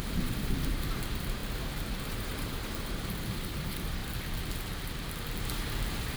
Ln., Sec., Xinyi Rd., Da’an Dist., Taipei City - Walking in the rain
Walking in the rain, Raindrop sound, Thunder